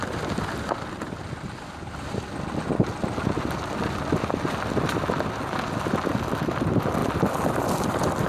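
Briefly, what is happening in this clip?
Steady rush of wind over the microphone mixed with engine and tyre noise from a Maruti Suzuki Alto driving along a rough dirt forest track, heard from the car's side window.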